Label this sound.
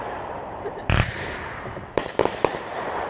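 fireworks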